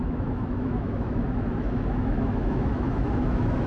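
Montreal metro Azur rubber-tyred train approaching through the tunnel into the station: a steady low rumble with a constant hum, growing gradually louder.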